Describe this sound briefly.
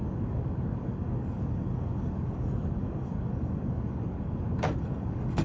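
Airbus A380 cabin noise in flight during the climb: a steady rumble of engines and airflow.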